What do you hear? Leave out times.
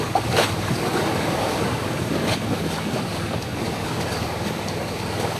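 Steady wash of sea and wind around a small wooden outrigger boat, with a few light knocks.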